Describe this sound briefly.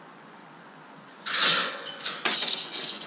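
Thin light-gauge metal framing stock clattering and scraping as it is handled: a quiet start.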